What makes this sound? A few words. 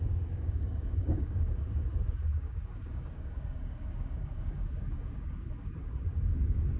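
car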